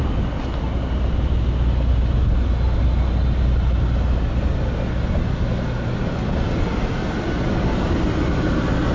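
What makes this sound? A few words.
wind noise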